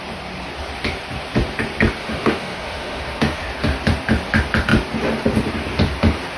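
Raw fish being handled and pricked on a wooden cutting board: a run of soft, irregular clicks and taps starting about a second in.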